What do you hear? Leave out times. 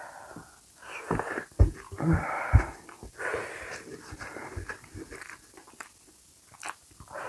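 Close-up eating sounds from a person eating rice and curry by hand: chewing and wet mouth noises, breathy hissing breaths, and sharp clicks and taps as fingers scrape food off a steel plate.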